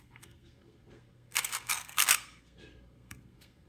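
Plastic 3x3 speed cube being turned fast: a quick run of loud clicking layer turns lasting about a second, midway through, with fainter turning clicks before and a single click after.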